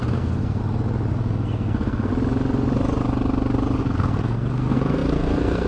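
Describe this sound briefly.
ATV engine running under way with some rattle.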